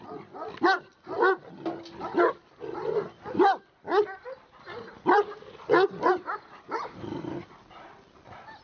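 Kangal dogs barking in a run of short, high barks, about two a second, which stop about seven seconds in.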